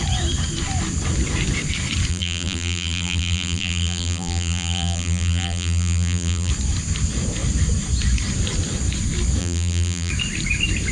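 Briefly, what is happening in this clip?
Birds calling in the open: short arched notes repeated in quick runs, with higher chirps, in two spells separated by a lull, over a steady low rumble.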